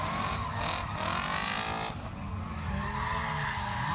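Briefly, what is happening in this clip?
Drift cars' engines revving hard, the pitch climbing and dropping again and again as the throttle is worked through the slides, over the hiss and squeal of spinning rear tyres.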